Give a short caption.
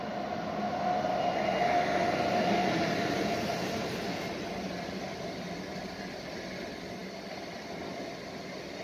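Renfe Alvia S730 train passing along a station platform.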